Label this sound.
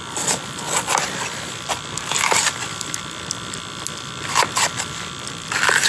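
knocks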